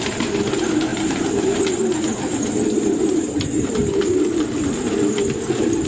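A flock of domestic fancy pigeons cooing together: many low, overlapping coos that run on without a break.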